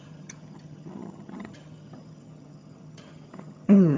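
A wrench clicking lightly against the jam nut of a tractor loader's hydraulic pressure relief valve as it is tightened down: a few scattered metallic ticks over a steady low hum. Near the end comes one short, loud vocal sound from a man, falling in pitch.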